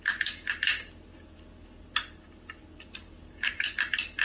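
Hand-held embossing label maker's letter wheel being turned, clicking through its detents in quick runs: a run of rapid clicks near the start, a single click about two seconds in, and another run near the end.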